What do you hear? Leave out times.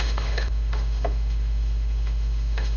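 A black slotted spoon stirring a chunky chicken and vegetable stew in a stainless steel pot.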